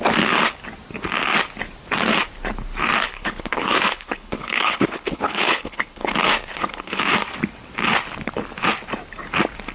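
Close-miked chewing by a child, a crisp crunch a little more than once a second with short pauses between.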